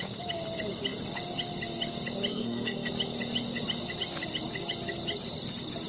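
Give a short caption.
Night insect chorus of crickets: a steady high-pitched drone.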